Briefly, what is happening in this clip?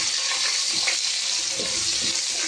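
Sliced onions, green chillies and whole spices sizzling in hot oil and ghee in an aluminium pressure cooker, stirred with a spatula.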